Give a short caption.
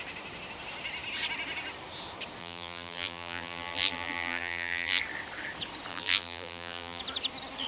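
Wetland ambience full of bird calls: many short sharp chirps and fluttering twitters.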